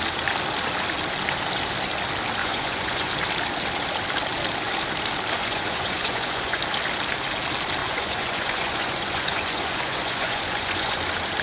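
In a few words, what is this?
rain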